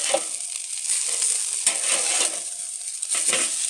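Beef burger patties sizzling steadily on the grate of a charcoal kettle grill while they are flipped, a metal spatula scraping and clicking against the grate a few times.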